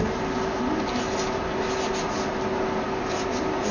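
Felt-tip marker writing on a paper poster: a few faint, short scratchy strokes.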